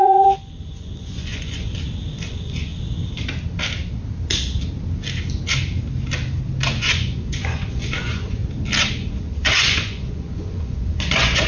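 A bell-like chime dies away at the start, followed by a string of sharp, irregular clicks, roughly two a second, with two louder ones near the end.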